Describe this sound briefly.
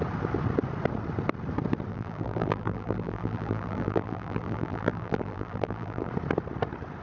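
Road and tyre noise inside a moving Tesla electric car, a steady low rumble with no engine note, with many scattered light clicks and taps throughout.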